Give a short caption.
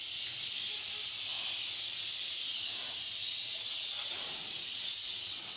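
A compressed-air canister spray gun hisses steadily as it sprays the underside of a three-wheeler.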